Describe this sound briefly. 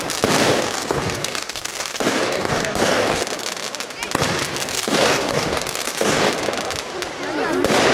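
Nico 'Big Ben' firework going off.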